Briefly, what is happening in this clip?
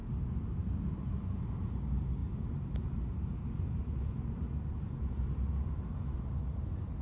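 Low, steady rumble of a passing cargo ship's diesel engine.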